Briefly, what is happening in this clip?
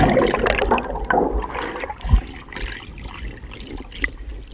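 Muffled sloshing, gurgling and splashing of water stirred by swimming strokes, heard from under the water, with irregular thumps.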